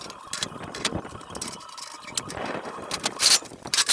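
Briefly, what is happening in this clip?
Sharp knocks and clicks of steel scaffold tubes and fittings being handled, over a steady rumble.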